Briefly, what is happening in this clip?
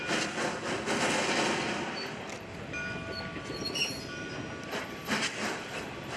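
Steam locomotive chime whistle blowing two long blasts, each a chord of several tones.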